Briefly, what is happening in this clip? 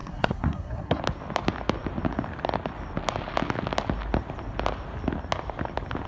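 Fireworks and firecrackers going off all across the city at once: a dense, continuous crackle of pops and bangs, near and far.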